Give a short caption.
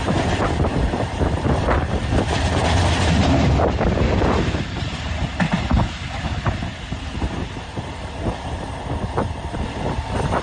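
Long rake of GATX freight wagons rolling by with a steady rumble of wheels and a run of clicks over rail joints.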